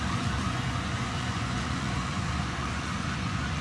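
Combine harvester cutting paddy, its engine and threshing gear running steadily, with a faint wavering whine over the engine drone.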